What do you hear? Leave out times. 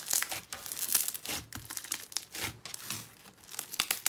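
Hands squeezing and kneading pink slime full of foam beads, giving quick crackling pops.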